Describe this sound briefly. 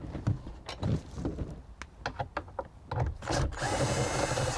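Cordless drill with a 10 mm socket on an extension, backing out bolts in three short bursts. Each run ends in a falling whine as the motor winds down, with small clicks and knocks of handling in between.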